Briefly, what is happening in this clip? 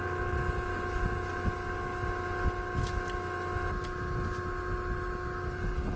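Machinery running steadily: a low drone with a constant whine over it, and a few knocks now and then.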